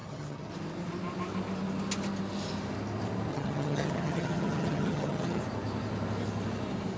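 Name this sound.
bus engine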